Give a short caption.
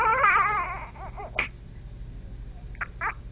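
Newborn baby crying: two long, wavering wails.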